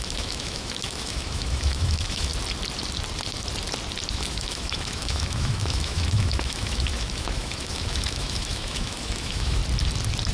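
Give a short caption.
Sausages sizzling and spitting in a small long-handled pan set on campfire embers, with occasional sharp crackles from the burning wood.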